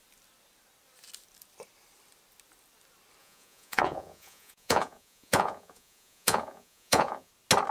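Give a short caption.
Cleaver chopping through lamb ribs on a wooden chopping board.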